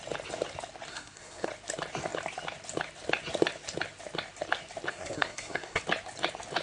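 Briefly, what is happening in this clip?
Mother dog licking and nibbling at her newborn puppy's amniotic sac just after birth.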